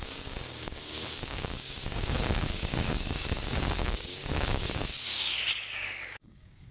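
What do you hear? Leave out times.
Kawasaki TJ45 two-stroke brush cutter running at high revs while trimming grass, its pitch wavering as the load changes.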